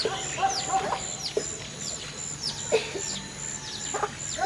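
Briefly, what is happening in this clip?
Outdoor ambience of birds chirping, many quick high chirps, over a steady, finely pulsing high-pitched trill. Scattered clicks and knocks come through it.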